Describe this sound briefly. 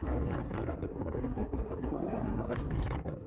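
Wind rushing over the microphone of a rider on an electric scooter moving at road speed.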